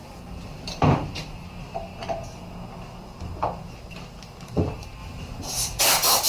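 Hand-pumped bottle-jack shop press being worked to press a bearing onto a transfer-case shaft: a sharp metal knock about a second in and two softer knocks later. Near the end comes a fast run of harsh strokes, about five a second.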